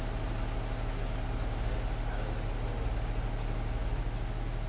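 Steady low engine and road rumble heard from inside a trolley-style bus's cabin as it drives slowly along.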